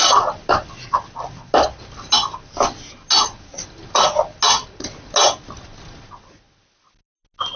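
Hands kneading a soft, boiled rice-flour dough in a stainless steel bowl: short, irregular presses and scrapes about twice a second, with light contact against the steel. They stop about five and a half seconds in.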